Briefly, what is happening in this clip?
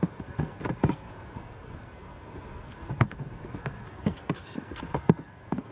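Goat kids' hooves clattering and knocking on stacked black plastic blocks as they climb and jump about: irregular taps.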